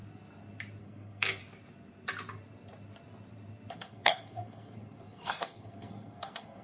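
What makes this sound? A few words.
cooking pot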